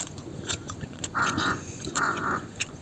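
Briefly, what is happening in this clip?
Crows cawing on and off, single calls and short runs, with faint scattered clicks between them.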